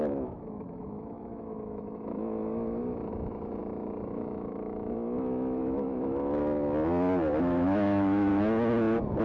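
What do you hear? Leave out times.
Kawasaki KX125 single-cylinder two-stroke motocross engine revving up and easing off in repeated short bursts as the bike is ridden.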